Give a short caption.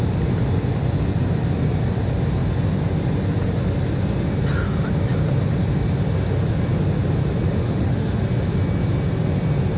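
Steady cabin noise of an Embraer E190 airliner in flight: the low drone of its GE CF34-10E turbofan engines and the rush of air past the fuselage, heard inside the cabin.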